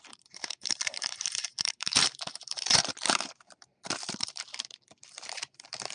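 Foil wrapper of a five-card Donruss Optic basketball pack crinkling and tearing as it is ripped open by hand, in a run of crackly bursts, loudest about one and a half to two and a half seconds in.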